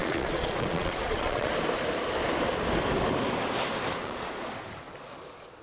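Sea surf washing against rocks: a steady rushing that swells and then fades away near the end.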